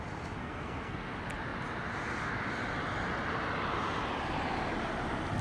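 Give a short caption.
Street traffic passing: a car goes by.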